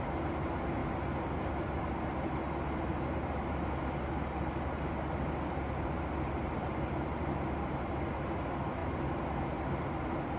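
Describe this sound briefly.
Steady drone of an airliner cabin in cruise: jet engine and airflow noise heard from inside the plane, even and unchanging, mostly low-pitched with a faint steady hum.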